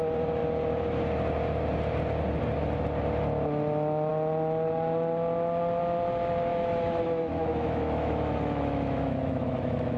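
Kawasaki ZX-6R sport bike engine running under way in traffic. Its pitch dips briefly about three and a half seconds in, rises steadily as the bike accelerates, then falls away over the last few seconds as it eases off.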